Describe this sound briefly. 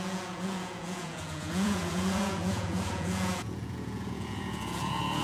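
Kawasaki KX125 two-stroke dirt bike engine revving up and falling off as it is ridden, heard in several short clips cut together.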